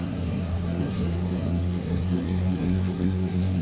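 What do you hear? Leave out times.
Propeller-driven airliner's engines heard from inside the cabin.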